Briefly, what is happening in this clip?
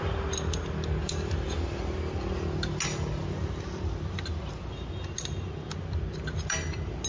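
Scattered metal clicks and clinks from a threaded-rod piston-pin puller and its steel spacer sleeve being unscrewed and handled by hand.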